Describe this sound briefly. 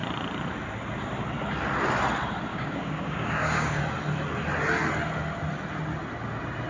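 Road traffic passing on a busy road: a steady low engine hum under a noisy rush.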